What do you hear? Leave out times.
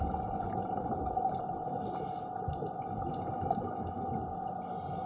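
Underwater sound beneath a boat's hull: a steady hum over low rumbling water noise.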